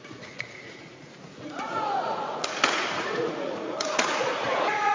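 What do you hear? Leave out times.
Badminton rackets striking a shuttlecock in quick, sharp cracks during a fast doubles rally. Between the shots the crowd shouts and cheers in waves.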